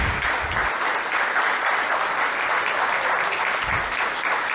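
Audience applauding: many hands clapping in a dense, irregular patter, fairly faint.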